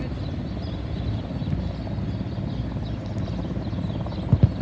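Outdoor ambience on a sports field: a steady low rumble with faint, distant high-pitched calls, and two short thumps close together near the end.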